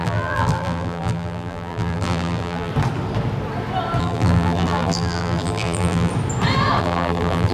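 Indoor volleyball rally: the ball struck sharply several times amid players' shouts and calls, with the voices growing louder near the end.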